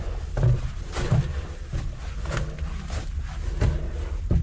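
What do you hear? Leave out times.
A hiker's footsteps and gear handling.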